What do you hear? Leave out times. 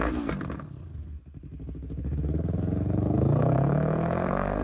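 Yamaha R3's parallel-twin engine revved through a replica slip-on silencer held by hand on the link pipe.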